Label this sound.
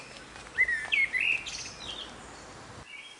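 bird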